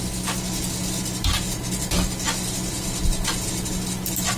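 A handful of sharp, isolated clicks from a computer mouse and keyboard, about five spread over several seconds, while dimension values are entered in CAD software, over a faint steady low hum.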